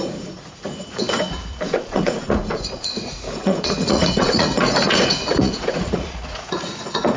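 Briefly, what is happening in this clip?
Rubber V-belt being worked off its pulleys and dragged out through the steel frame of a Bad Boy Maverick zero-turn mower, with irregular metallic clinks and knocks as it catches on the frame.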